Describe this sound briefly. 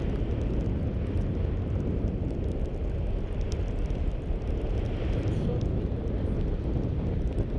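Airflow buffeting an action camera's microphone in flight under a tandem paraglider: a loud, steady rushing roar.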